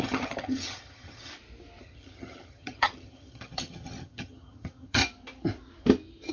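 Metal stove parts being handled: a few light clicks and knocks with quiet gaps between them.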